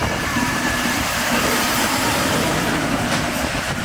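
Claas Axion tractor driving slowly past with its diesel engine running steadily.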